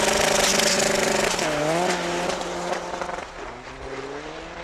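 A diesel VW Golf Mk2 and a second car accelerating flat out off a drag-race start line. The engine note climbs, dips at a gear change about one and a half seconds in, climbs again, shifts once more near three and a half seconds, and grows fainter as the cars pull away.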